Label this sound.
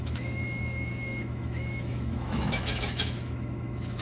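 coins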